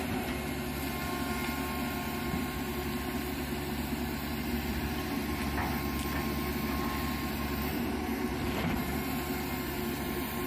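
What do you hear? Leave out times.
Komatsu PC195 hydraulic excavator's diesel engine running steadily while the machine digs, with a few sharp knocks.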